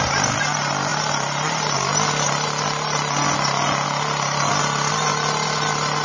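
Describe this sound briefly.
Petrol chainsaw running steadily at high revs as it cuts into the base of a standing tree trunk.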